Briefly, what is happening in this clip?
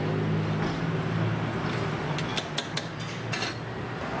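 Busy street-food stall ambience: people talking in the background over steady traffic noise, with scattered sharp clinks of a metal ladle and utensils against steel pots and bowls.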